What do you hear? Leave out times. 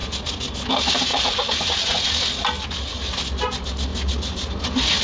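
Stainless steel plates being hand-washed in a steel sink: a soapy scrubber rubbing over the metal.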